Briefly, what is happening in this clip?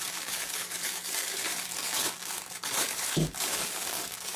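Clear plastic wrapping crinkling and crackling continuously as hands tear and peel it off a small black plastic-and-metal camera belt mount, with a few short knocks scattered through.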